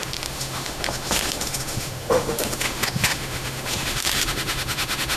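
Atta flour being sifted by hand through a plastic sieve over a steel plate: soft scratching and tapping that turns into a rapid, even patter near the end.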